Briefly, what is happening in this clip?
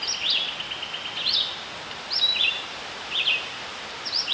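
A songbird singing over and over.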